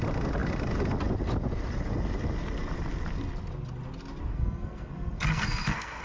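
Racing kart engine running at low revs and fading as the kart rolls slowly in. Near the end a brief loud rush of hiss cuts in for about a second.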